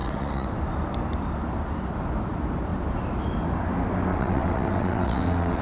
A blackbird and a tit are singing. At the end, a plane is doing big noise in the sky.